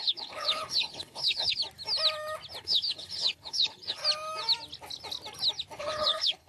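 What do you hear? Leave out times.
A brood of baby chicks peeping nonstop, a dense stream of short, high chirps that fall quickly in pitch.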